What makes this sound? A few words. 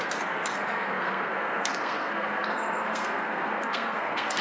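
bird pecking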